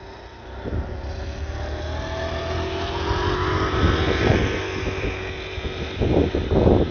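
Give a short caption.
A motor scooter riding past close by, its engine note climbing as it comes near and fading as it goes away.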